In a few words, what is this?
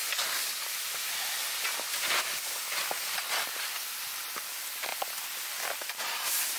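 hiss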